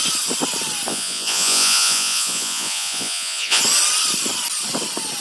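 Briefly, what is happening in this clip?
Sliding compound miter saw making repeated partial-depth cuts into a wooden board to form a row of kerfs.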